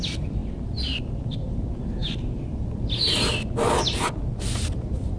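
A bird calling in the background: short falling chirps repeated several times, faint. Light scratching of a pencil and drafting instruments on paper around the middle.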